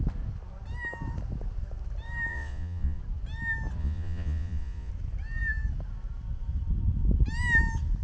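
A cat meowing repeatedly: five short meows, each rising then falling in pitch, a second or two apart.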